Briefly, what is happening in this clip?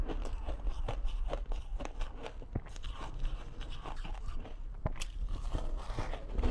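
Dense reshaped ice dusted with milk powder being bitten and chewed close to a clip-on microphone: an unbroken run of irregular, crisp crunches.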